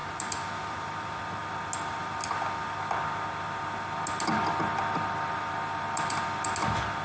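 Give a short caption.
Scattered sharp clicks of a computer mouse, several in quick pairs like double-clicks, over a faint steady hum.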